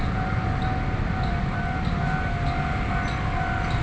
in the Railroad crossing, Traffic Sound, Hot weather, Traveling by train
Sony PCM D50+ Soundman OKM II